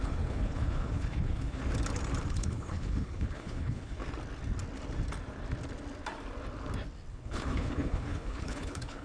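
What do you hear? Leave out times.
Mountain bike riding fast down a dirt singletrack: tyres rolling over dirt with a low rumble of wind on the microphone and frequent clicks and rattles from the bike.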